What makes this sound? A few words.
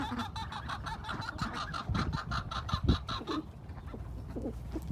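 duck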